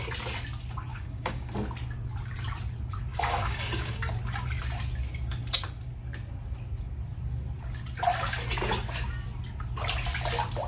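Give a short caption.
Hands stirring and splashing in a plastic cooler of water as grape juice powder is mixed in, with sloshing and liquid pouring back as it is scooped up and let fall.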